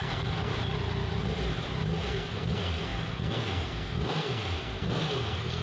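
Yamaha XSR 900's inline-three engine on the stock exhaust, revved up and down several times.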